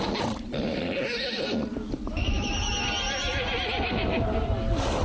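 Horses neighing and whinnying several times in wavering calls, over a low rumble.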